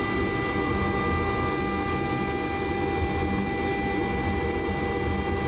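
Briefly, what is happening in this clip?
CNC wood-turning lathe with a rotary router head milling a spiral twist into a wooden baluster: a loud, steady machining noise with a high whine held throughout.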